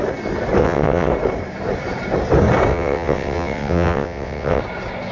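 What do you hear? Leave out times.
Diesel engine of an Allis-Chalmers 920 garden tractor running as the tractor is driven slowly, with scattered irregular knocks and rattles.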